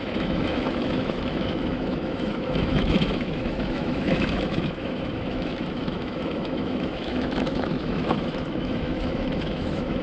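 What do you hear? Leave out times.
Mountain bike riding fast over a rough, potholed dirt track: a steady rumble of the tyres on the ground, with scattered knocks and rattles from the bike as it hits bumps and potholes.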